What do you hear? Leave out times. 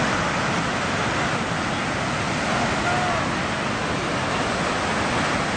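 Ocean surf breaking on the beach, a steady rushing wash.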